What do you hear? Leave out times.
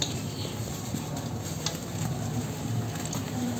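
Lumps of dry red clay crumbled and crushed by hands, with scattered small crunches and the patter of powder falling onto a heap of clay in a metal basin.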